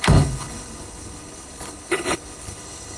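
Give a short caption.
Novation XioSynth 49 keyboard being handled and switched on.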